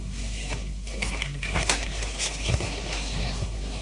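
Hands scooping and pressing potting soil around a houseplant in a plastic pot: faint rustling and crumbling with scattered small clicks.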